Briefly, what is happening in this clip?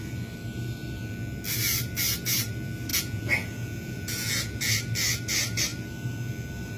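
Dremel rotary nail grinder running with a steady high whine. Short rasping bursts come in clusters as the spinning sanding drum touches a puppy's toenail, and the whine dips briefly at each touch.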